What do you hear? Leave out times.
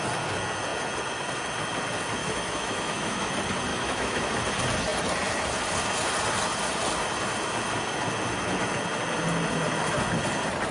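Standard gauge electric toy steam locomotives running past on tinplate track.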